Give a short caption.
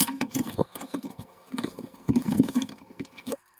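Pliers working a hose clamp onto the drain spout of a front-load washer's rubber door gasket: irregular small metal clicks mixed with rubbing and creaking of the rubber as it is handled.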